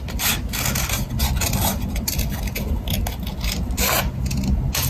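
Scissors cutting around a small circle through two stacked sheets of white paper: a series of quiet, irregular snips.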